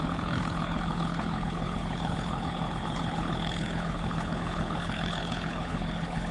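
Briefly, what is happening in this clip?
An engine running steadily at an even speed, a constant low hum that neither rises nor falls.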